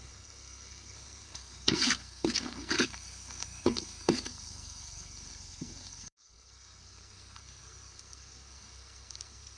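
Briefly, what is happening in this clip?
Food frying and sizzling in a cooking pot.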